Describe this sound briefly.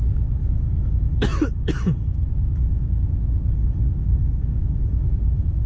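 Steady low engine and road rumble inside the cab of a Volvo FH 460 truck cruising at a constant speed, its 13-litre six-cylinder diesel pulling evenly.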